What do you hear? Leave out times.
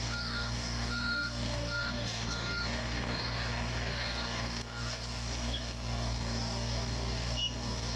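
John Deere 35G compact excavator's diesel engine running steadily under work.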